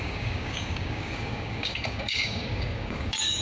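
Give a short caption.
Scattered metallic clicks and clinks of hand tools and scooter parts being handled while an electric scooter's folding mechanism is put together, a T-handle hex key among them, over a steady low hum.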